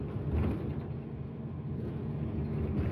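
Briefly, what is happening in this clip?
Irisbus Citelis city bus heard from inside while driving: engine and drivetrain running over road rumble, with a whine that climbs and drops back several times as the bus speeds up and slows.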